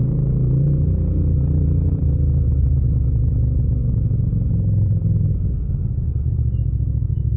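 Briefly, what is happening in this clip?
Yamaha MT-07's 689 cc parallel-twin engine running while riding, its note rising and falling with throttle and gear changes.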